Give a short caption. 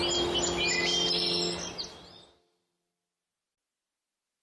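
Small birds chirping over a steady outdoor hiss.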